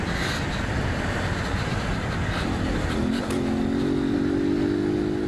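Motorcycle engine running while riding, with wind rushing over the microphone. About two and a half seconds in, the engine note rises briefly and then holds steady.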